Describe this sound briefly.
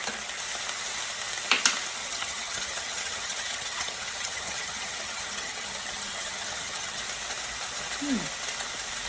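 Diced vegetables sizzling steadily as they fry in a large pan.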